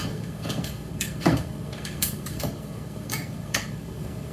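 Scattered light ticks and taps, about eight, of a plastic bubble-removing stick knocking against glass canning jars as it is worked down among raw-packed chicken legs to free trapped air pockets.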